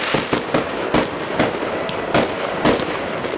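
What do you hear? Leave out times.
Fireworks display.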